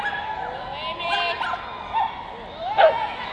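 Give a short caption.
A small dog barking several times in short calls while it runs an agility course, over the steady background noise of an indoor arena.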